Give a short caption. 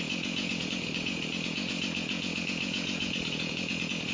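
Cicada chorus making a steady, high, finely pulsing buzz.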